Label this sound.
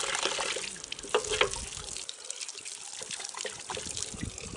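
water tap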